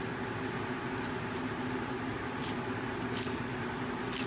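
Steady mechanical hum with a low steady tone. Over it come about five short, crisp clicks spread across the few seconds while a crocodile monitor lizard works a whole balut egg in its jaws.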